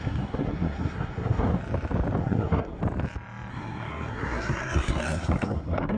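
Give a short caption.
Engine of a side-by-side off-road vehicle running hard across sand dunes, heard from inside its open cab, with wind buffeting the microphone.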